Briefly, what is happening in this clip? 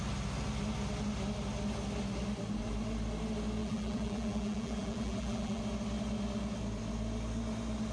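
Diesel tractor engines of a Sonalika Tiger 55 4WD and a Massey Ferguson 9500 running hard under heavy load as they pull against each other in a tug-of-war.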